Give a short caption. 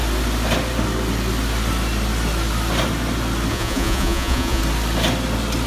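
Concrete pump running steadily, its engine droning.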